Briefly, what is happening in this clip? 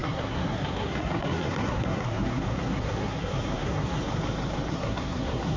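Diesel engine of a tractor-based backhoe loader idling steadily.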